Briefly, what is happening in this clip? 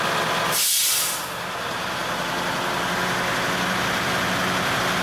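Snowplow truck's diesel engine idling steadily while its plow blades are worked.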